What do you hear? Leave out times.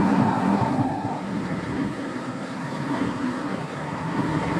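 Off-road vehicle engine running hard under load, with a high whine that wavers up and down in pitch.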